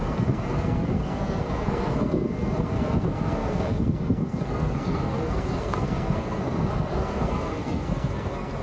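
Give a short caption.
Motor vehicle running, with steady engine and road noise.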